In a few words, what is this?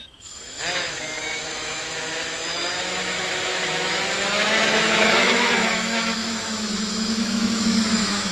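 multicopter drone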